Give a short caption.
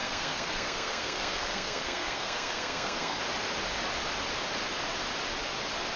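Water pouring over a multi-tiered rock spillway waterfall close to the microphone.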